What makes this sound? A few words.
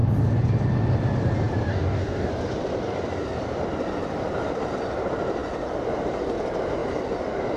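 passenger train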